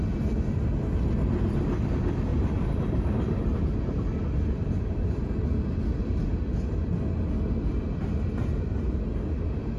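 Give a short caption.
Loaded coal train's hopper cars rolling steadily past, a continuous rumble of steel wheels on the rails.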